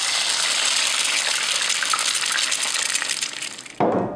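Egg frying in hot oil in a pan, a dense crackling sizzle that fades out after about three and a half seconds. About four seconds in, a plate is set down on a table with a short clunk.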